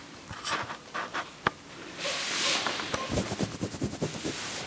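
Kittens' claws scratching and rustling on a fabric bedspread as they walk, irregular small scratches with a short rustle about two seconds in and a quick run of scratches near the end.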